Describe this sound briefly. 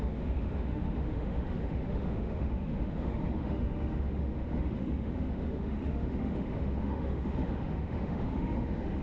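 Running sound of an Abukuma Express 8100 series AC electric train (thyristor phase control), heard aboard: a steady rumble of wheels and running gear.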